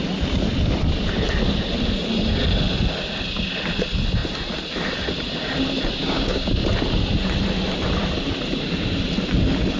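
Wind buffeting the microphone while a mountain bike rolls along a trail, with scattered small clicks and knocks from the bike and the ground.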